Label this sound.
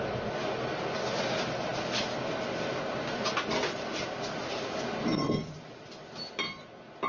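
metal parts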